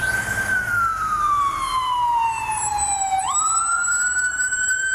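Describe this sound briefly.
Fire engine siren on a slow wail: each cycle climbs quickly to its top pitch.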